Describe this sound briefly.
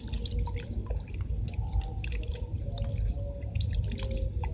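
Water from a small solar-powered fountain jet splashing and dripping back into a shallow pond: a continuous, steady run of small droplet plinks.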